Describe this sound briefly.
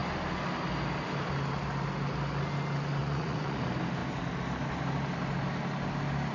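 Combine harvester and tractor engines running steadily: a loud, even low drone with a noisy mechanical layer over it.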